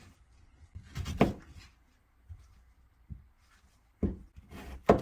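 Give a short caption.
A kitchen knife peeling a sweet persimmon with faint scraping and clicking.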